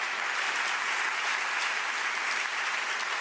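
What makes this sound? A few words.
audience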